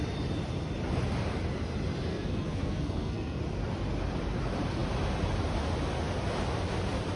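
Freight train of empty autorack cars rolling past: a steady, loud roar of steel wheels on rail with no letup.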